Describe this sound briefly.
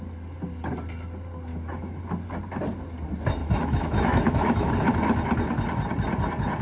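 Cat 385C excavator's diesel engine running steadily while its hydraulic hammer pounds the ground in rapid blows.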